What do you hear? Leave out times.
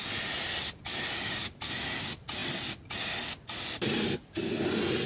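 Compressed-air paint spray gun hissing in short bursts as the trigger is pulled and released.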